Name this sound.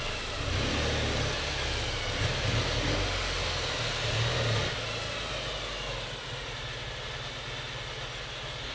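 motorcycle engine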